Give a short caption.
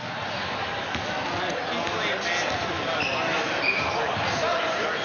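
Players' voices calling and shouting in a gymnasium, with a ball bouncing repeatedly on the hardwood floor during a game of handball.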